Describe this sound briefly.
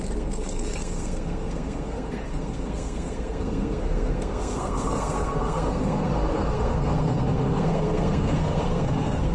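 Cabin sound of a MAN A22 low-floor city bus on the move.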